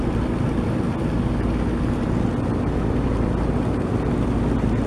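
A steady low engine drone with a constant hum, unchanging throughout.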